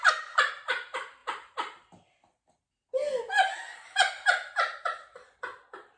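A man and a woman laughing hard together in rapid 'ha-ha' bursts, about three or four a second. The laughter breaks off briefly partway through, then picks up again.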